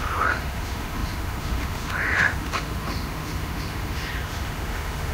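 Frogs croaking faintly at a reedy lakeshore, two short croaks about half a second and two seconds in, over a steady run of small high chirps.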